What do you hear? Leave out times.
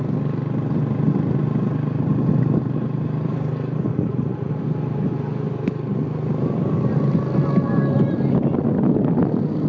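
A motorcycle engine runs steadily as it rides along.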